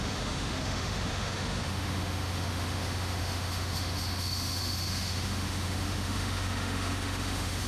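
A tractor runs steadily, driving a Brent grain cart's unloading auger while shelled corn pours from the spout into a grain trailer in a steady rush. A faint high whine joins for a couple of seconds around the middle.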